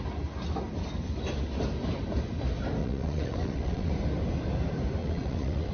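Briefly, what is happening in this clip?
Freight train of boxcars and covered hopper cars rolling past: a steady heavy rumble with the wheels clacking over rail joints and occasional sharp metallic clicks.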